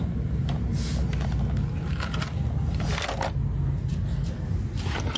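Low rumbling noise on a handheld microphone moving through a garden, with a few scattered knocks and rustles from handling and steps.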